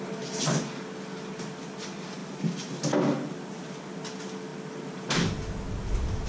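Kitchen cupboard doors knocking shut: three sharp clunks about two and a half seconds apart, the middle one the loudest, followed by a low rumble near the end.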